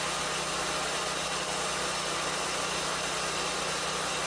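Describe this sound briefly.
Lucas swingblade sawmill's petrol engine running steadily while sawing, a loud constant drone that holds the same pitch throughout.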